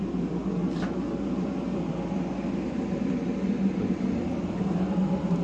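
Arctic Cat Mountain Cat 800 snowmobile's two-stroke twin-cylinder engine running steadily at idle.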